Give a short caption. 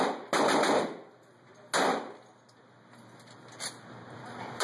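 Pistol shots fired in an indoor range: several loud reports at uneven intervals.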